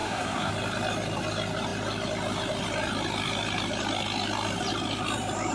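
Mahindra 555 Arjun tractor's diesel engine running steadily under load as it pulls a rotary tiller through flooded paddy mud.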